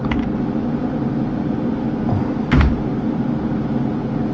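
Computer keyboard clicks over a steady low hum: a faint click near the start and one sharp, much louder click a little before the three-second mark.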